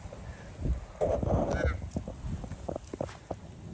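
Footsteps of a person walking through dry grass, with a short wordless voice sound about one and a half seconds in.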